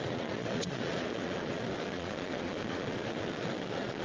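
Creek rapids rushing steadily, water pouring over rocks in a shallow riffle, with a single short click about a second in.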